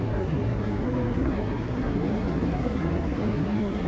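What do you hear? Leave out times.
Saturn V rocket engines running at full thrust during liftoff: a loud, steady, deep rumbling rush of noise.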